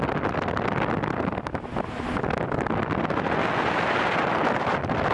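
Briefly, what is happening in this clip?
Motorboat under way at speed on open sea: wind buffeting the microphone over the rush of the hull through the water and the run of the motor, loud and steady with constant rough crackle.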